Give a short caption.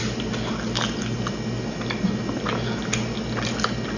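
Close-miked chewing of vegetable-topped pizza: soft crunches and small wet mouth clicks.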